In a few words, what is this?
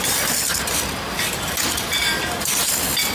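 rigging hardware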